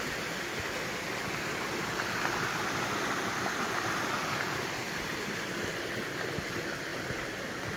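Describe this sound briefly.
Running water of a stream, a steady rushing hiss that hardly changes, with a few faint ticks here and there.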